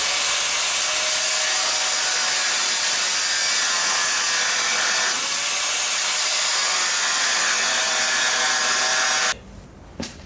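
Plasma cutter cutting through a steel truck frame rail: a loud, steady hiss for about ten seconds that cuts off suddenly.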